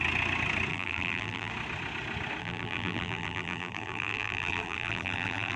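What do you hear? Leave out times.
Farmtrac 60 tractor's diesel engine running steadily, with a high hiss that swells and fades several times.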